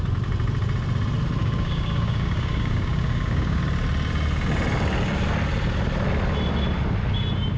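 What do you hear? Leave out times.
City road traffic heard from a moving scooter: a steady, loud low rumble of the ride.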